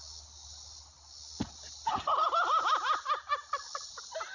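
A single thump about one and a half seconds in as a person lands on a trampoline mat, then rapid high-pitched laughter in quick repeated bursts, with insects chirping steadily in the background.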